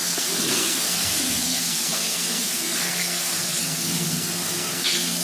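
Water running steadily in a bathroom, a constant hiss.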